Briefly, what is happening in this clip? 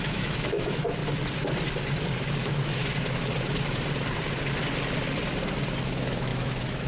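Steady low hum with scattered light clicks and knocks at irregular intervals, from small cockpit items such as the microphone being picked up and handled.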